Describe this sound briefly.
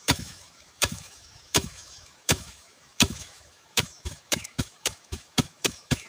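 Wooden pestle pounding sun-dried coffee beans in a deep wooden mortar, a dull knock with each strike.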